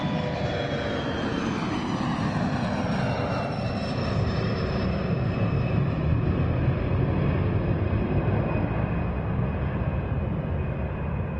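Bombardier CRJ-200's two GE CF34 turbofans at takeoff power as the jet climbs away: a loud, steady jet roar with whining tones that fall in pitch as it passes, easing slightly near the end.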